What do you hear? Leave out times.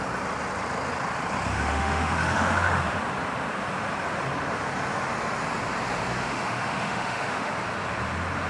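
Urban road traffic.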